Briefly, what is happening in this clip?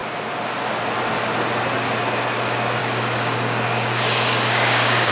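Electric hydraulic power unit of a scissor lift running as the platform is raised.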